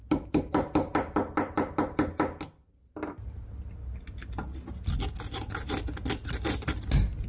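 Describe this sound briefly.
A small cordless drill spins a bit against the rusty steel rivets of a 1959 Tonka dragline's boom.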